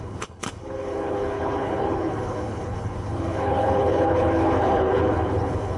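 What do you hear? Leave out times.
Diesel freight locomotive air horns sounding.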